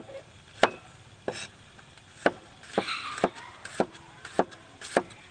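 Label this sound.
cleaver chopping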